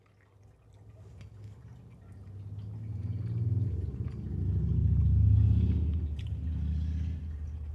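Someone chewing a mouthful of spaghetti, with a few faint mouth clicks. Under it, a low rumble swells from about half a second in, peaks just past the middle and eases off.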